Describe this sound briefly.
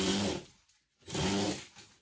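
Power drill driving screws through plasterboard into timber studs: short bursts of motor whine.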